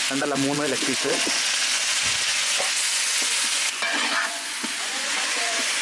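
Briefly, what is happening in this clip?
Hot oil sizzling in a metal pan with spices frying in it.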